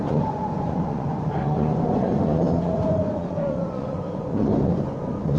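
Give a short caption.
City bus in motion, heard from inside the passenger cabin: a whine that falls and rises in pitch several times as the bus slows and speeds up, over a low hum, with scattered rattles and knocks from the cabin.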